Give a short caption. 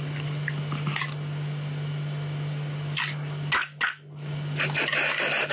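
Sharp plastic clicks from a toy dinosaur lollipop holder snapping at a cat, over a steady low hum.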